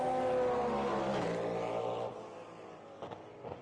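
A race car passing close at speed: a loud engine note that falls in pitch as it goes by, then fades to quieter track noise about halfway through.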